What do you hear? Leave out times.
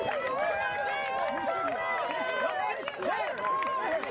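Crowd of spectators shouting encouragement and cheering runners on, many voices at once, with some clapping.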